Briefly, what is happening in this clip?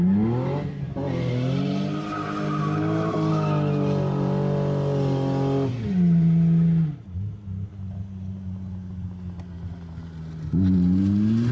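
BMW engine revved hard during burnouts and drifting, its pitch climbing and falling again and again, with tyres squealing as they spin.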